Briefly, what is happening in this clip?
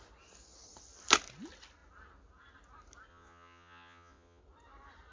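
A cast with a spinning rod.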